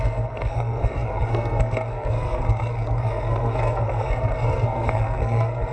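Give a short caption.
Steady low rumble of wind buffeting and road vibration picked up by a handlebar-mounted GoPro Hero 4 as a bicycle rolls along a concrete path.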